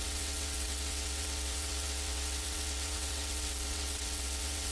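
Steady electrical mains hum with a stack of overtones under a constant hiss, from the church's sound system or recording chain, with no other sound.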